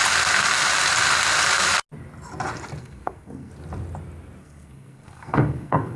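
Noodles and vegetables sizzling as they are stir-fried in a hot pan; the steady sizzle cuts off abruptly a little under two seconds in. After that comes quieter stirring with a plastic utensil: soft scrapes and a few clicks and knocks against the pan near the end.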